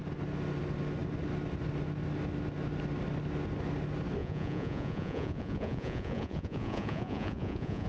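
Bass boat's outboard motor running under way, heard from the helm with wind on the microphone. A steady engine drone holds for about five seconds, then gives way to rougher rushing noise with frequent knocks.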